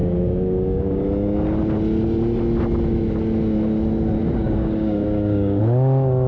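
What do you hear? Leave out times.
A sand buggy's engine heard from the cockpit while driving over dunes, its note holding and wavering with the throttle.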